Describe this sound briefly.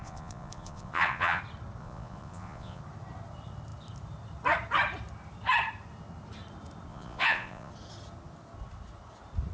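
Miniature schnauzer barking in short, sharp barks, about ten of them in small clusters with pauses between: excited barking at a squirrel up in a tree.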